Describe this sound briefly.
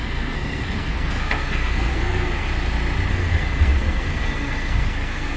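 Nissan Juke's engine idling and creeping at low speed as the car is eased back and forth into a parking space, a steady low running sound.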